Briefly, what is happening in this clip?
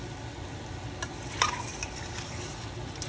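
Pork belly cubes sizzling in their rendered fat and reduced sauce in a stainless steel pot, a sign that the braising liquid has cooked down and the meat is now frying.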